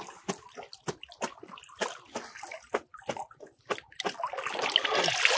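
Shallow water splashing and sloshing as a wet cast net is gathered up by hand, with a run of small splashes and drips. A denser, louder rush of splashing water starts a little past four seconds in.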